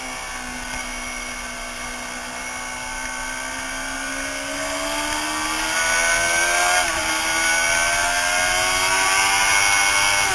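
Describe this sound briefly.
Suzuki sportbike engine running on track, its pitch rising and falling as the bike speeds up and slows.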